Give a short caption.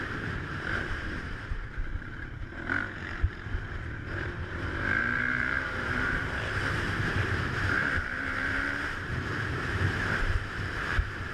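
Dirt bike engine revving up and easing off over and over as it is ridden around a motocross track, with wind rush on a helmet-mounted camera.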